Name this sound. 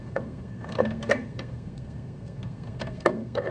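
pliers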